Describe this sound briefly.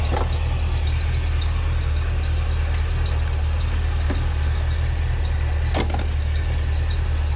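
Supercharged 6.2-litre V8 of a 2009 Cadillac CTS-V running steadily, with a high whine over a low drone, while the new intercooler coolant pump is being primed.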